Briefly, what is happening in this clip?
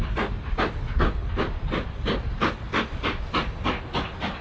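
Steam locomotive getting away.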